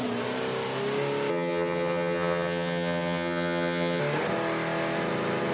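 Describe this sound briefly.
Race-prepared Isuzu pickup engine running at a steady pitch that steps up and down, amid crowd chatter.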